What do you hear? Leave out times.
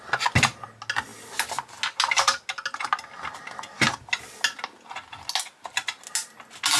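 Hands taking apart a 1:18 diecast model car: its black plastic interior and chassis parts clicking, knocking and rattling against the metal body in irregular bursts.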